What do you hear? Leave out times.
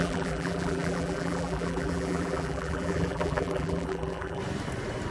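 Small motorbike engine running at low speed, with wind noise on the microphone.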